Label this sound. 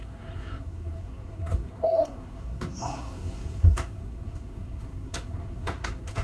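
radio beep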